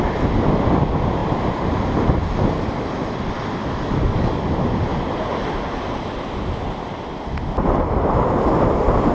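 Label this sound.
wind and surf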